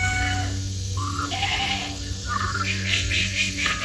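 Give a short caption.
Domestic turkeys calling in a pen: a few separate pitched calls.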